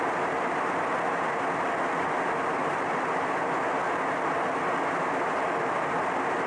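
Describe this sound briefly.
Jet airliner cabin noise in cruise: a steady, even rush of airflow and engine noise heard from inside the cabin at a window seat, with no change in level.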